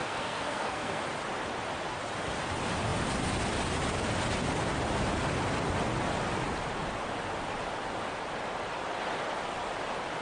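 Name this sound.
wind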